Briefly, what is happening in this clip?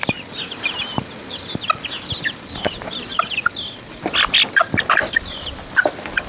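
Young chickens calling in many short, high chirps and clucks.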